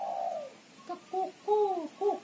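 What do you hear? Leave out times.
Caged female spotted dove calling.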